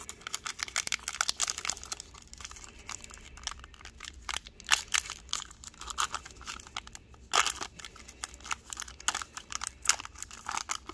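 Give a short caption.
Foil wrapper of a Panini NBA Hoops Premium Stock trading-card pack crinkling and being torn open by hand, in irregular crackles.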